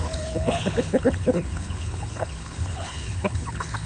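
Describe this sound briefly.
A flock of chickens clucking.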